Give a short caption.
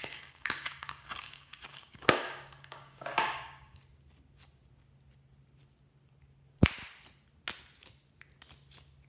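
Glittery slime squeezed and poked by hand, giving scattered sharp wet pops and clicks as air pockets burst.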